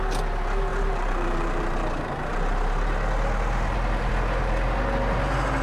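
Tractor engine running steadily, heard from inside the cab. A whining tone rises slightly and fades out about two seconds in, and there is a short click just after the start.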